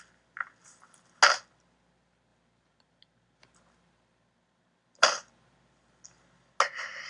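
A woman crying: short, sharp sobbing breaths about one and a half seconds in and again about five seconds in, then a longer sob near the end.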